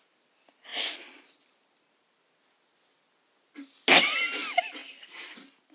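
Two short non-speech bursts from a person's voice: a breathy one about half a second in, then a louder, sudden one a little past the middle with a brief rise and fall in pitch.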